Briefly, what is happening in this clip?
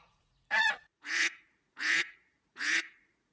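A duck quacking over and over.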